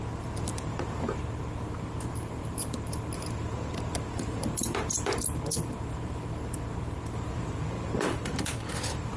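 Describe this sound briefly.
Small clicks and light knocks of hard 3D-printed plastic parts and small metal screws handled by hand, over a steady low hum.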